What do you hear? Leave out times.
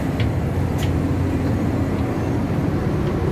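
A DR2800 diesel multiple unit's underfloor diesel engines idling while the train stands, heard as a steady low drone inside the passenger car. The drone's pitch shifts slightly a couple of times.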